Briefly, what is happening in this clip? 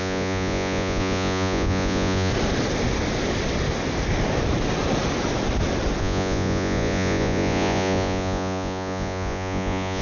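Sea waves breaking and washing up on a sandy beach, the surf swelling and easing several times, with wind rumbling on the microphone.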